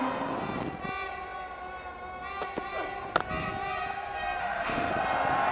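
Stadium crowd noise after a boundary, with a long steady horn blown in the stands from about half a second in until shortly before the end.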